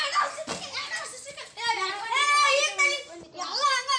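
Children's voices talking loudly and excitedly, several exchanges in a row.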